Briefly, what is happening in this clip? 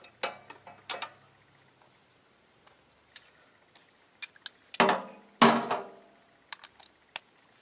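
Scattered clicks and clatter from hands working the controls and parts of a portable generator that will not start, its engine silent.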